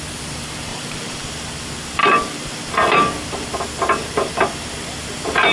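Iron bar clinking and knocking against the iron frame of a timber tug as it is worked into place for levering a tree trunk. The sound is a string of sharp metallic clinks with a short ring, starting about two seconds in and coming in small clusters.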